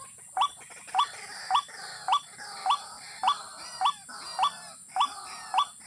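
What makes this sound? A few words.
bird call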